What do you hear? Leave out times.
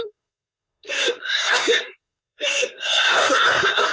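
A woman crying in sobs: gasping, breathy bursts with wavering whimpers, coming again and again with short silent gaps between them.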